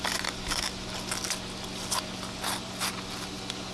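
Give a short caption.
Irregular crisp crackles and snaps as a raw red bell pepper is torn apart by hand and its seeds and core pulled out, with light taps on a plastic cutting board. A steady low hum sits underneath.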